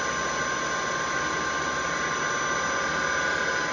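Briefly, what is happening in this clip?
Steady din of a running HDPE pipe extrusion line, with several constant high tones over a rumble of machinery.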